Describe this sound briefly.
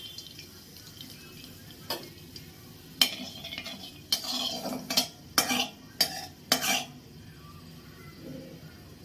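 A spatula scraping and clinking against a coated wok while nigella seeds are tempered in hot mustard oil.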